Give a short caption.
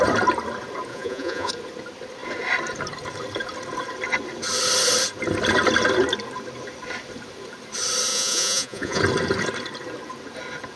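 A scuba diver breathing through a regulator, heard underwater.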